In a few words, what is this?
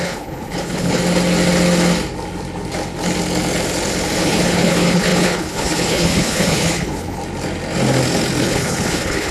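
wood lathe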